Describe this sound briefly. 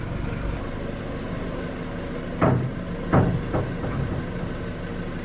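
Car engine running at low speed, heard from inside the cabin.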